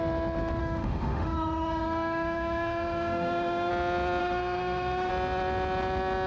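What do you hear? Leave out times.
Yamaha R6's 600 cc inline-four through an Akrapovic shorty end can, held at high revs.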